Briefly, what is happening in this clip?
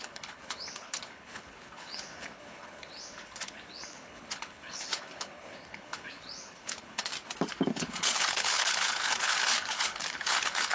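Aluminium foil crinkling and crackling loudly as it is folded and pressed around a food parcel, in long stretches after a quieter start.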